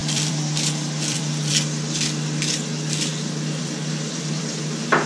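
Hand-twisted salt grinder milling sea salt, in short gritty strokes about two a second that stop about three seconds in, over a steady low hum. A single sharp knock about five seconds in.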